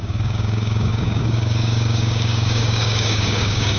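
ATV engine running under throttle with a steady pitch, growing louder about a third of a second in and holding there.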